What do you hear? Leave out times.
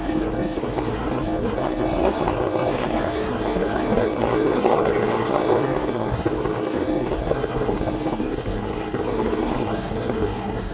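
Firefighting helicopter with a water bucket slung beneath it, flying over the forest.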